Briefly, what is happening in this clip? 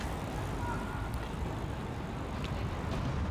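Steady motor-vehicle noise: a low rumble under an even hiss, with no speech.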